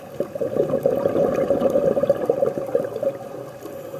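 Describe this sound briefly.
Scuba diver's exhaled air bubbling out of a regulator, heard underwater.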